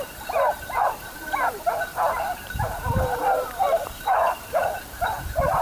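Hunting hounds giving tongue on a wild boar's trail, a run of repeated yelping barks at about two to three a second. There are low rumbles about two and a half seconds in and near the end.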